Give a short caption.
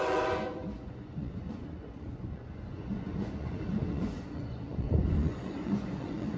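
Amtrak electric passenger train passing a station platform.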